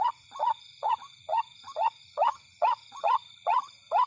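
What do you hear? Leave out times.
White-breasted waterhen calling.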